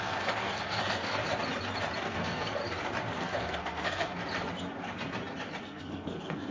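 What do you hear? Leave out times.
Model railway train running on the track, with a steady small-motor hum and the wheels rattling along the rails.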